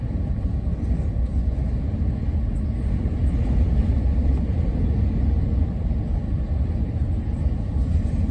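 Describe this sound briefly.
Steady low rumble of road and engine noise heard from inside a vehicle travelling at motorway speed.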